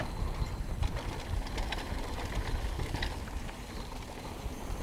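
Downhill mountain bike rolling fast over a dirt trail: a steady rumble of knobby tyres on dirt, with scattered clicks and rattles from the bike.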